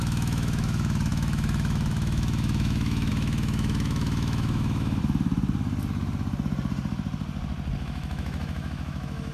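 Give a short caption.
Single-cylinder Kubota RT120 diesel engine of a two-wheel walking tractor, running steadily as it pulls a plow through mud.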